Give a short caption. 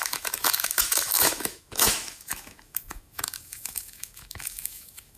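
Sticky glossy slime squelching, crackling and clicking as it is squeezed out of a glass bottle and worked by hand.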